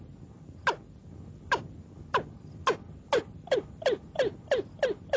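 Watercock calling: a series of short notes, each dropping sharply in pitch. The notes come about one a second at first and speed up to about three a second.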